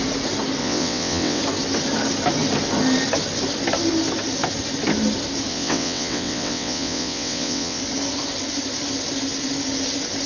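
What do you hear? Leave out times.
Exmoor-built 15-inch gauge 2-6-2T tank steam locomotive hissing steam steadily, with a low hum and scattered metallic clicks and knocks, most of them in the first two-thirds.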